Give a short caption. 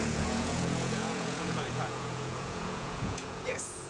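Street noise: a steady traffic hiss with a motor vehicle's engine running.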